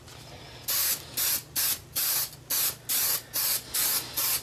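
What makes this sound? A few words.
aerosol can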